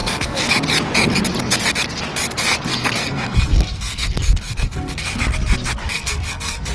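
Aerosol spray can of red heat-resistant caliper paint hissing on and off as it coats steel leaf springs.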